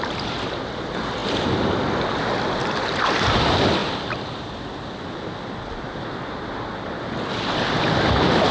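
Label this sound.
ocean waves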